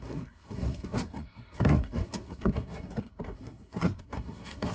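Irregular knocks and scraping of a plastic inner fender liner being handled and worked loose in the wheel well, the loudest knock about one and a half seconds in.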